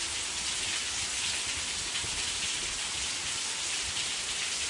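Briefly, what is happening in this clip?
Rain falling steadily: a continuous, even hiss with a low rumble underneath.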